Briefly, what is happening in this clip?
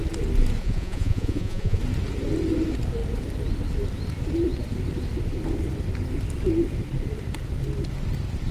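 Pigeons cooing again and again over a steady hiss.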